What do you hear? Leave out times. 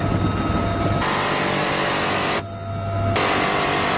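Steady helicopter rotor and turbine noise with a high whine, heard from inside the cabin with the door open.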